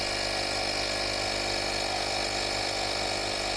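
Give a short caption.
AstroAI 12-volt portable tire inflator's compressor running steadily, pumping an SUV tire almost up to its 35 PSI set point.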